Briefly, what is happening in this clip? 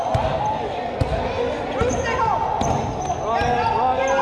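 A basketball being dribbled on a hardwood gym floor.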